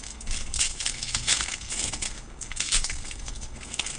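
Baseball card pack wrapper crinkling and tearing as a pack is opened: a dense run of quick crackles that gets louder about half a second in.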